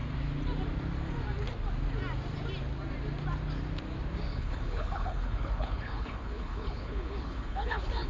evening at Victoria square, four kids playing martial arts fights and beat each other quite hard. waves of traffic, a tiny cyclist demonstration passing by.
(Sony PCM D50, OKM2)
Athina, Greece